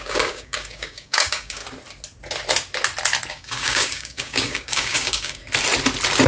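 Packaging crinkling and rustling as it is handled in irregular bursts, with one louder crackle near the end.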